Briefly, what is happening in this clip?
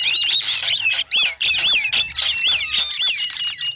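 Javan mynas (jalak kebo) chattering noisily in a dense run of rapid, overlapping calls and squawks. This is a lure recording meant to draw in wild mynas.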